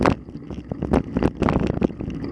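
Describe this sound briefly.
Mountain bike ridden over rough ground, heard from a camera mounted on it: a steady rush of wind on the microphone with frequent sharp rattles and knocks.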